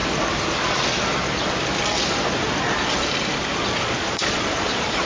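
Steady outdoor background hiss with one sharp click about four seconds in.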